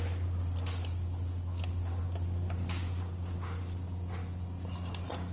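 Light metal clicks and scrapes of a screwdriver prying at a cover on a John Deere ProGator transmission case, with one sharper click near the end. A steady low hum runs underneath.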